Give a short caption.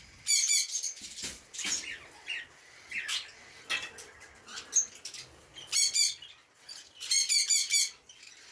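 Pet parrots chirping shrilly in short series of quick, repeated high notes, with pauses between calls.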